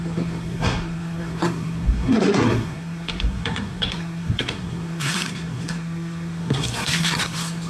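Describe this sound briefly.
Computer keyboard keys tapped in short, scattered runs.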